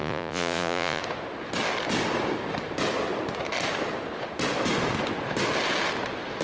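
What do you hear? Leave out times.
Aerial fireworks display.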